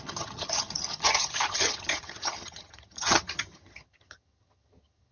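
Clear plastic bag crinkling as it is handled and crumpled, for about four seconds, loudest at two moments. It is followed by a few faint clicks near the end.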